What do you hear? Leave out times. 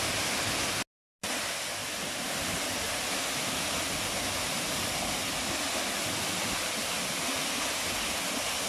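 Steady rush of a tall waterfall plunging into a pool.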